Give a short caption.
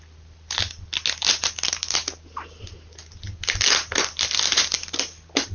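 Plastic wrapping being torn and crinkled off a stack of trading cards, in several crinkly bursts with small clicks of cards and cardboard being handled between them.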